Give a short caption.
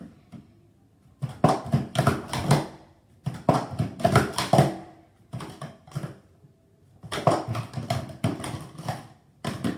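Hard plastic speed-stacking cups clattering in quick runs of clicks and knocks as a 3-6-3 stack is built up and taken down.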